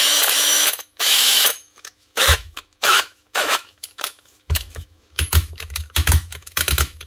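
Makita cordless drill's motor run twice in short bursts, then the keyless chuck twisted hard by hand, clicking and knocking as it ratchets without opening: the chuck is seized.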